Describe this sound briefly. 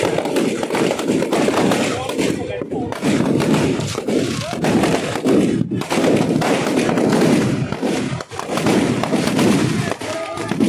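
Firecrackers going off in a rapid, continuous string of sharp cracks, with crowd voices shouting over them.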